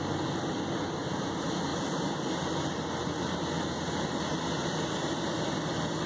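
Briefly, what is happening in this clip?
Steady engine and tyre noise of a vehicle driving along packed beach sand.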